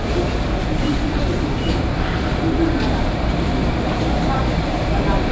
Jianguo Rd., Yingge Dist. - Walking through the traditional market
Walking through the traditional market
Binaural recordings
Sony PCM D50 + Soundman OKM II
New Taipei City, Taiwan, 20 June, 07:25